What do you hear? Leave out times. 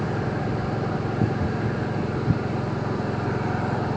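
A car engine running steadily at idle.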